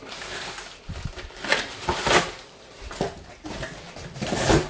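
Cardboard shipping box being opened and a boxed action figure slid out of it: several short scraping rustles of cardboard, the loudest about two seconds in and near the end.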